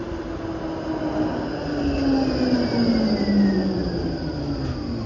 Sound effects > Vehicles
tram rain 07
A recording of a tram passing by on Insinöörinkatu 30 in the Hervanta area of Tampere. It was collected on November 7th in the afternoon using iPhone 11. There was light rain and the ground was slightly wet. The sound includes the whine of the electric motors and the rolling of wheels on the wet tracks.
tram, rain